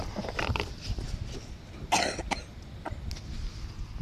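A person coughing, with one harsh cough about two seconds in, over a steady low rumble of wind on the microphone.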